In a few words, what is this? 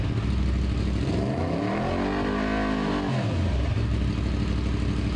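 motorcycle engine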